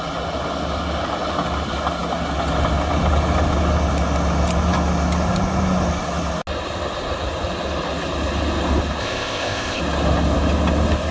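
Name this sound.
heavy machinery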